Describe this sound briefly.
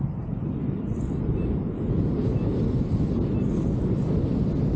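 Wind buffeting the camera microphone of a paraglider in flight: a steady low rumble of rushing air.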